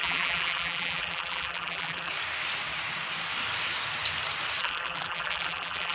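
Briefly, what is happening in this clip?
Several model railway trains running at once: a steady whir of their motors and wheels on the track, swelling as trains pass close by.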